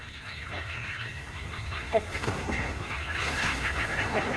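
Birds calling in tropical forest: repeated short honking calls over a dense chorus of chirps that grows busier about one and a half seconds in.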